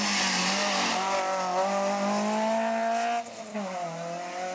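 Citroën C2 rally car engine revving hard as it powers through a hairpin. About three and a half seconds in, the revs dip and the sound drops, then climb again.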